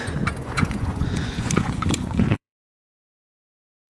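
Irregular knocks and scuffs of footsteps on a concrete sidewalk and a handheld phone being moved. The sound cuts off to silence about two and a half seconds in.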